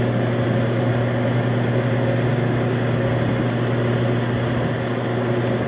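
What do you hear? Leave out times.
Rooftop ventilation and air-conditioning equipment running with a steady low hum.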